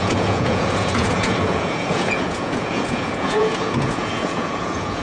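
JNR DE10 diesel locomotive moving slowly through station points, its engine running with a steady low hum and sharp wheel clicks over the rail joints, a pair about a second in and another near the end.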